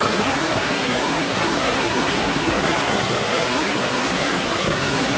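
Ocean surf breaking on a beach: a steady, unbroken rush of noise that cuts in abruptly just after the start.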